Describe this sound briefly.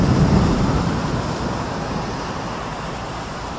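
Thunder rolling over steady heavy rain.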